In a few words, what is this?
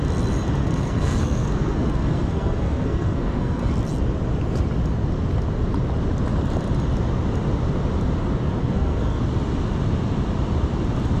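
spillway water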